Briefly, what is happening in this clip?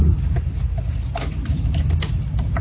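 Scattered light clicks and ticks, irregularly spaced, as mounting bolts are threaded by hand through a fuel pump into an outboard engine's crankcase, over a low steady hum.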